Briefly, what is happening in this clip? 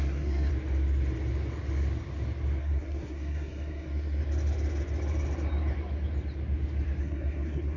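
Wind buffeting the microphone, a steady low rumble, with a couple of brief faint rustles from handling small sticks and soil.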